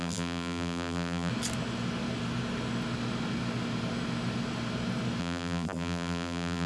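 A lighter clicks three times while a glass hand pipe is lit: about a third of a second in, about one and a half seconds in, and near the end. Under the clicks runs a steady hiss with a low hum.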